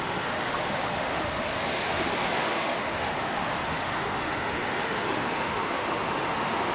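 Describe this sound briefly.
Fire truck's diesel engine running, with passing traffic on a wet, snowy street.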